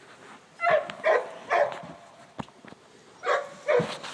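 A dog barking: three quick barks about a second in, then two more near the end, followed by a sharp click.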